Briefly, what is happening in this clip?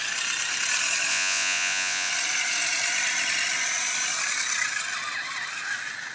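Electric RC rock crawler's motor and gearbox whining as it climbs a dirt hill.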